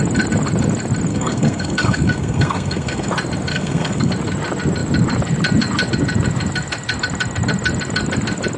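Outdoor ambience: a steady high-pitched buzz with a regular chirping tick, about four a second, that grows plain from about five and a half seconds in, over a low, even rumble.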